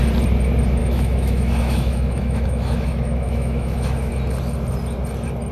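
A motor engine running at a steady pitch with a low hum. It is loud at first and slowly fades.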